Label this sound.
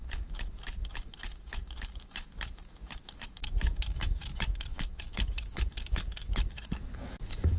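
clicking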